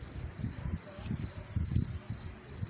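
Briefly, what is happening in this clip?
An insect trilling without pause at one high pitch.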